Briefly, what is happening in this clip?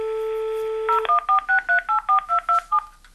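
Cordless landline phone: a steady dial tone from the handset.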